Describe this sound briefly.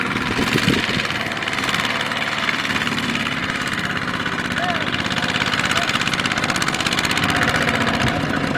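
Single-cylinder diesel engine of a Kubota ZT155 two-wheel power tiller running steadily under load as it hauls a loaded trailer.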